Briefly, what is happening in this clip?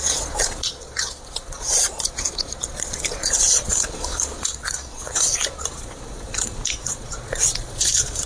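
Someone chewing and biting into fried tilapia (mujair) eaten by hand, with crunching and many irregular sharp clicks throughout.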